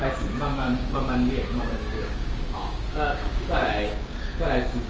埔里國小, Puli Township - Vocal exercises
Students Choir, Vocal exercises
19 May, 08:26